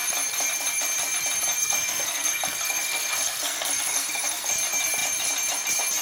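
Many children clapping, beating stainless steel plates and ringing small hand bells all at once: a dense, rapid clatter with a steady high ringing over it.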